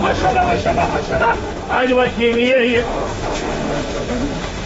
windy spring day, a walk around the market
the city, the country & me: april 12, 2011
Berlin, Germany, 12 April 2011, 17:10